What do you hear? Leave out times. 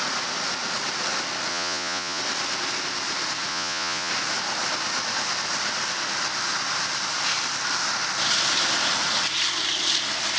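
Loaded coal train's hopper cars rolling past over a girder bridge: a steady rumble and rail noise.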